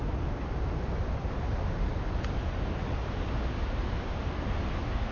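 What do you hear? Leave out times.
Målselvfossen, a large river waterfall, rushing steadily: a constant heavy rush of falling water, heaviest in a deep low rumble.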